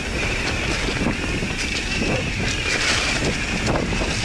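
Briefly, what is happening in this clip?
A Pivot Switchblade full-suspension mountain bike riding a rough trail: wind buffeting the microphone over tyre rumble and the bike rattling over rocks and roots.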